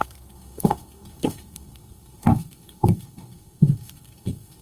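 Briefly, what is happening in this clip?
Footsteps on a bare wooden subfloor: about ten dull thuds at a slow walking pace.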